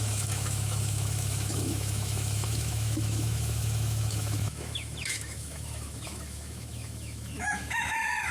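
Curry bubbling and sizzling in a black iron kadai: a steady fine hiss with small pops for about five seconds. Near the end a rooster crows loudly.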